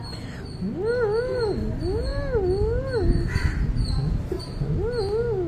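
Domestic cat yowling in three long, wavering calls that rise and fall in pitch, with a fourth starting near the end, while being pestered by a hand.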